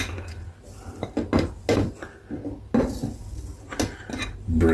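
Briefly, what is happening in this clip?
A metal spoon scraping spice powder off a ceramic plate and knocking against the plate and the plastic blender jug: a scatter of separate clinks and scrapes.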